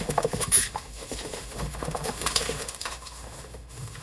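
Hamster scurrying over wood-shaving bedding: light, irregular rustling and pattering with a few sharper scratchy clicks, the loudest within the first second.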